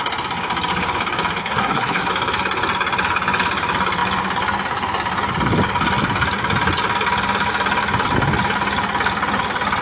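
Massey Ferguson 241 DI tractor's three-cylinder diesel engine running steadily under load while pulling a trolley of about 50 quintals of sugarcane. Two short low thumps come about five and a half and eight and a half seconds in.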